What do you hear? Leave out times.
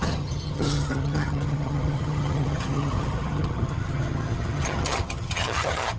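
Steel sockets and spanners clinking in a metal bowl.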